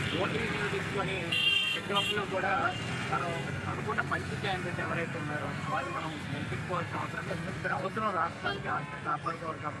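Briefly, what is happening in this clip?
A man talking continuously over street traffic.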